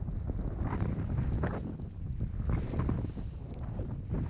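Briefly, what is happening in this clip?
Wind rushing over an action camera's microphone on a fast downhill run on snow, with repeated swells as the edges carve and scrape through the snow in turns.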